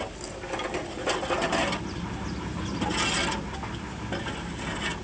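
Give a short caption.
Shovel scraping along pavement and scooping into a pile of litter.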